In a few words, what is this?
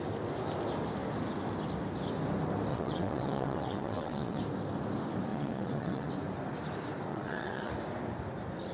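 jet airliner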